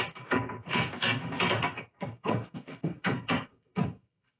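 A fast run of sharp metal clacks, about four a second, as a hand tool works a screw loose on the head of a Powermatic 1150 drill press during disassembly; it stops about four seconds in.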